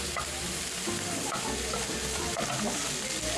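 Sausage meat and mushrooms sizzling steadily in a frying pan, with four sharp, ringing knocks from a utensil working the pan.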